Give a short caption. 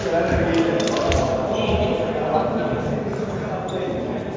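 Volleyball between rallies in an echoing sports hall: players' voices.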